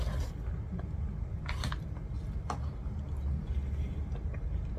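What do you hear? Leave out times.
Close-up eating: chewing a mouthful of macarona bechamel, baked pasta in béchamel sauce.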